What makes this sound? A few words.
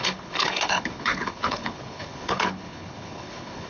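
makeup items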